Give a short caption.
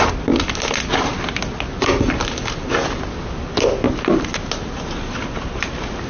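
Thick pink cloud cream slime being pressed, folded and stretched by hand, giving irregular crackling and popping clicks as trapped air bursts. The clicks come in clusters.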